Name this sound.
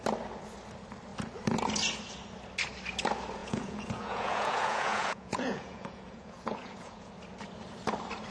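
tennis ball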